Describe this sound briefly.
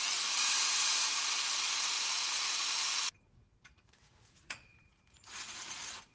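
Cordless drill boring into the head of a rusted, seized steel bolt on an exhaust band clamp, to weaken the bolt so the clamp can be pried off.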